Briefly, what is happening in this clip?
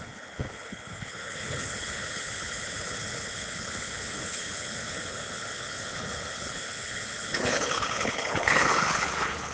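Gauge 1 gas-fired live steam tank locomotive hissing.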